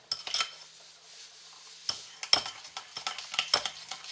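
A metal spoon stirring a runny paste of boric powder, sugar and water in a ceramic bowl, clinking and scraping against the bowl several times a second from about two seconds in. A few lighter clinks come before it.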